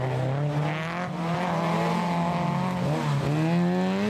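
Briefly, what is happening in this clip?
Daihatsu Charade 4WD rally car's engine revving hard through a snowy corner and away. Its pitch rises and falls.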